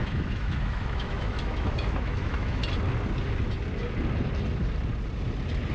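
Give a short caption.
A steady low rumble throughout, with faint scattered clinks and scrapes from a pair of horses drawing a single-furrow horse plough through stubble.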